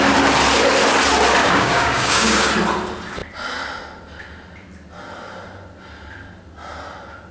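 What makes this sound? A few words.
bathwater splashing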